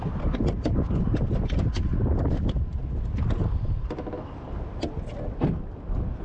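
A speckled trout flopping on a fiberglass boat deck: a run of irregular slaps and knocks, over steady wind on the microphone.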